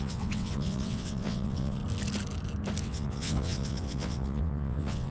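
Fishing rod, reel and a freshly landed small fish being handled: irregular faint clicks and rustles over a steady low rumble, with a low hum through the first half that stops partway through.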